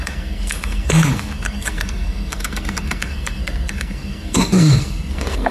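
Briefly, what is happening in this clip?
Typing on a computer keyboard: a run of soft, quick key clicks.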